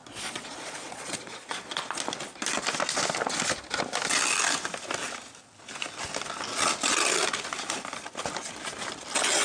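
Brown kraft paper wrapping crinkling and rustling as a wrapped potted plant is handled and lifted out of a cardboard box, with several louder bursts of crinkling and many small knocks.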